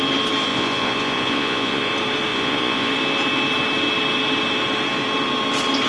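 Steady hum of a running kitchen appliance: several steady tones over an even hiss, with a couple of light clicks near the end.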